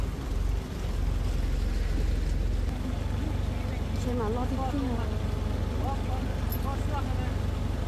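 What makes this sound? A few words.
tractor engine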